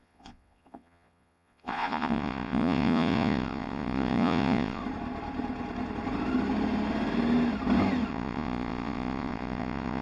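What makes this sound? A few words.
motorcycle engine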